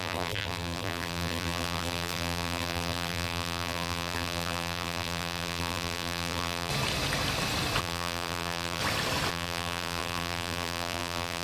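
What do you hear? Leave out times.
Mutton curry bubbling and frying in ghee in a metal pot, a steady bubbling hiss.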